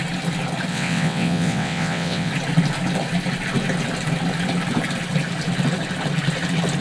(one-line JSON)
{"title": "alto, small fountain on the way to chapell s. sebastino", "date": "2009-07-26 18:57:00", "description": "an old fountain at the foot path to thechapell san sebastino\nsoundmap international: social ambiences/ listen to the people in & outdoor topographic field recordings", "latitude": "44.11", "longitude": "8.00", "altitude": "650", "timezone": "Europe/Berlin"}